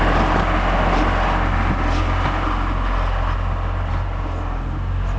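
Yanmar C25R crawler dumper's three-cylinder diesel engine running steadily with an even low hum.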